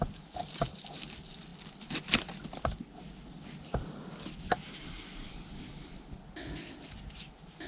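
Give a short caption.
Dry forest floor crackling and rustling as someone moves over it and picks a mushroom: scattered sharp snaps of twigs and dry grass over a steady rustle.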